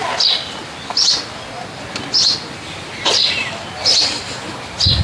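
A small bird chirping over and over: short, high, falling chirps a little under a second apart, with a brief low thump near the end.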